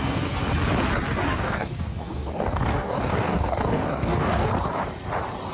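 Wind buffeting the microphone over the noise of a moving vehicle and traffic, a rough, fluctuating rush with no clear engine tone.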